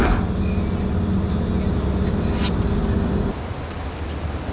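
Steady low rumble of a motor vehicle on the move, engine and road noise, with a few sharp clicks. About three and a half seconds in, the hum cuts off abruptly and a lower rumble remains.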